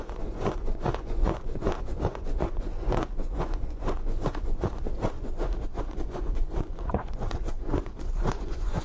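Powdery matcha shaved ice being chewed: a steady run of soft, crackly crunches, about three or four a second.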